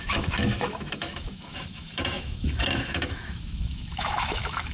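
A fish being reeled in and landed at the side of a small aluminum jon boat: irregular knocks, rattles and splashes, with clicks of the fishing reel.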